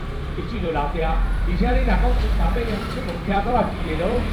Pinghe St., Xihu Township - The sound of the vendor
in the market, The sound of the vendor, Traffic sound, sound of the birds